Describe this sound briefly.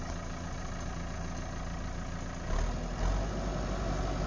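Manitou TLB-740S backhoe loader's four-cylinder turbocharged Kirloskar diesel engine idling.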